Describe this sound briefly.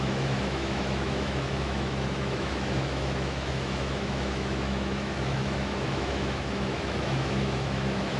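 Small aluminium boat's motor running steadily at cruising speed, a constant low drone under the hiss of wind and water rushing past.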